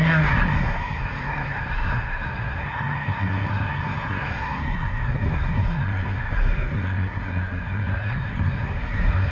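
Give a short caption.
A car pulling away and driving on a wet, slushy road.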